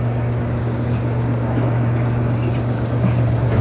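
A steady low hum under open-air background noise.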